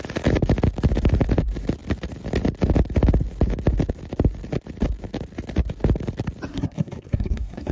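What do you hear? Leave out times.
60 W pulsed fiber laser marking machine cutting through 0.15 mm stainless steel sheet: a loud, dense, irregular crackle as the beam ablates the metal, with a low rumble underneath.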